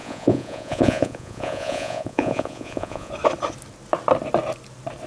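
Light, irregular knocks, taps and brief scrapes as a small wooden diorama frame is handled and turned on a desk.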